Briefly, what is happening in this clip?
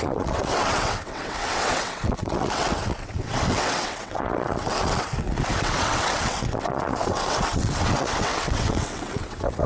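Skis carving and scraping on packed snow.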